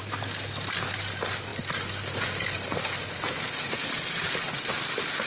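A run of irregular light clicks and crackles, a few a second, over a faint hiss.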